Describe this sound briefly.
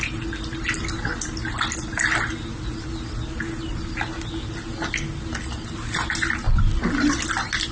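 A dachshund wading through a shallow puddle.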